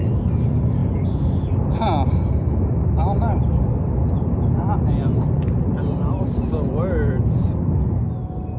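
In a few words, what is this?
rumble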